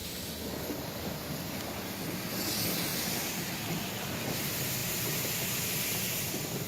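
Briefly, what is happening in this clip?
Water and foam from a D&S IQ touch-free car wash spraying against the car's windows and body, heard from inside the cabin as a steady hiss.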